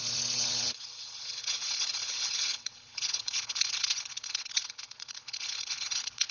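High-voltage electric arc from a 15 kV transformer, crackling and hissing as it jumps onto a rock, with a loud steady buzz for about a second near the start.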